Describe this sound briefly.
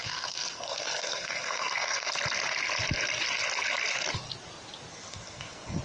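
A thin stream of water pouring and splashing onto a smartphone lying in a shallow plastic tray.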